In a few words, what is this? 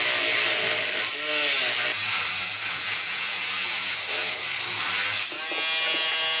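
rotary tool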